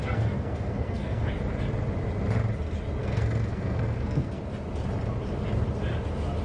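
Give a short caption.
Passenger train running, heard from inside the carriage: a steady low rumble of wheels on track that swells and fades.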